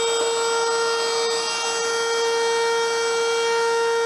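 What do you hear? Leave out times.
Table-mounted wood router running at full speed with a steady high whine, cutting a half-inch round-over profile along the edges of a wooden box, with a hiss of wood being cut that comes and goes.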